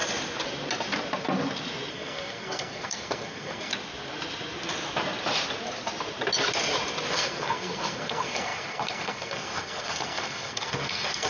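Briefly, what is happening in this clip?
Hand files rasping on metal workpieces in a busy workshop, stroke after stroke, with scattered clicks and clanks of tools on benches.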